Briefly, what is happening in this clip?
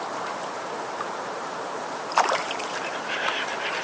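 Fine-tip Sakura Pigma Micron pen scratching steadily on a paper tile.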